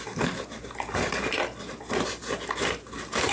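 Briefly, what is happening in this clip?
Paper crinkling and rustling with light crackles and taps, as a small homemade paper mini bin is lifted by a grey arm and tipped into a larger paper container.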